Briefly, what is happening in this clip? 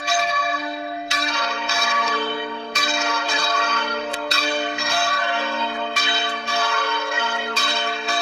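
Two church bells ringing in a bell tower.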